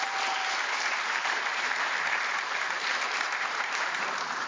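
Audience in a theatre hall applauding steadily, a dense patter of many hands clapping.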